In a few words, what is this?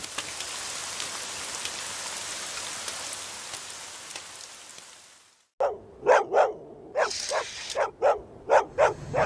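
rain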